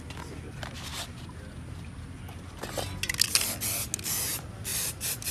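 Aerosol spray paint can spraying onto a canvas in a series of short hissing bursts, starting about three seconds in.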